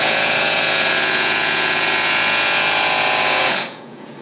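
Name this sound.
air pump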